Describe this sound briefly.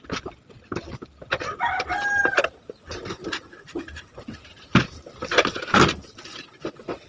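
Hammer driving small nails into a plywood shelf board in several quick runs of rapid light blows.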